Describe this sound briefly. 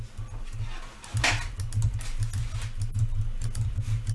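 Typing on a computer keyboard: a fast, uneven run of key clicks over a low pulsing rumble.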